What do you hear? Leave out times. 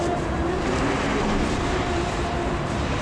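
Steady outdoor background noise with a low, even rumble like distant traffic.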